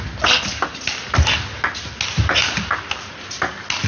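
Table tennis rally: the plastic ball clicking sharply off the rackets and bouncing on the table, in a quick, uneven run of about a dozen hits.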